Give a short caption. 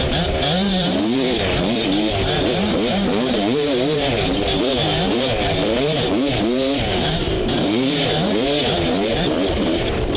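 Dirt bike engine on the move, revving up and down continuously as the throttle is opened and closed through the turns, heard loud and close from a helmet-mounted camera.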